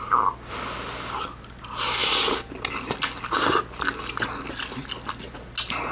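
Close-miked eating of instant ramen noodles: a slurp about one and a half seconds in, then chewing with many quick wet mouth clicks.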